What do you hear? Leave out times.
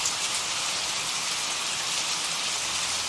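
Steady rain falling, an even hiss with faint scattered drop ticks throughout.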